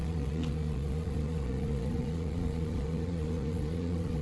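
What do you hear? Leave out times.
A steady hum with several held tones, with scattered faint clicks as the selection keypad buttons of a USI combo vending machine are pressed to set item prices.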